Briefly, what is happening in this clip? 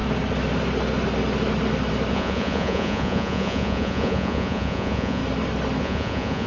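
Diesel engine of a Foton single-drum vibratory roller running steadily, fading slowly as the roller moves away.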